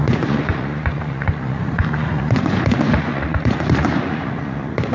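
Aerial fireworks going off overhead: an irregular series of sharp bangs and pops, coming thickest around the middle and again near the end.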